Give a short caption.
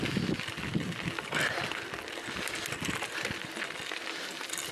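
Bicycle riding over a rough, patched tarmac road: continuous rattling and clinking from the bike, with a few low gusts of wind buffeting the microphone.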